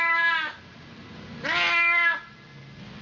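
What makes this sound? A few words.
cat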